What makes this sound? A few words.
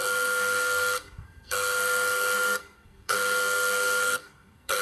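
crossing buzzer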